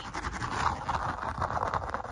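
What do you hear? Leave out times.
Fast, close-up ASMR hand sounds: fingers rubbing and scratching right at the microphone, mixed with unintelligible whispered mouth sounds.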